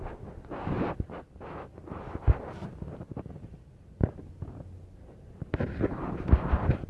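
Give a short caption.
Irregular knocks, bumps and rustling close to the microphone.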